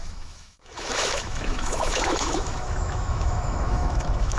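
Stream water splashing and sloshing close by, over a steady low rumble. The sound cuts out for a moment just under a second in, then the splashing returns.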